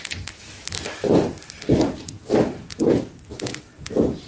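The broken protective glass of a camera grating and crackling. There are sharp ticks at first, then a run of short scraping strokes about every 0.6 s from about a second in, still with ticks between them.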